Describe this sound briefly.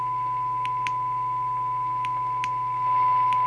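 Midland M-Mini FM CB radio's speaker sounding the steady 1 kHz test tone from a signal generator, with hiss that swells and fades as the signal level nears the receiver's threshold.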